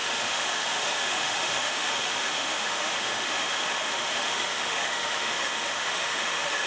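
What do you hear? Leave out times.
F-14 Tomcat's jet engines running, heard from inside the cockpit: a steady, loud rushing noise with a constant high whine.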